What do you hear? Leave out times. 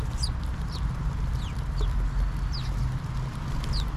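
A flock of house sparrows chirping as they feed.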